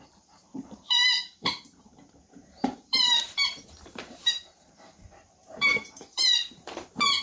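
A dog biting a squeaky rubber ball toy, squeezing out a string of short, high, wavering squeaks in groups, about eight in all. A few dull knocks come between them, from the toy being gripped and pushed about.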